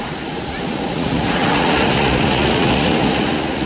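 Small sea waves breaking and washing up the beach at the water's edge, one wash swelling about a second in and fading away near the end.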